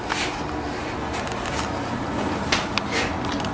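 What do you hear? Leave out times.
Steady mechanical hum.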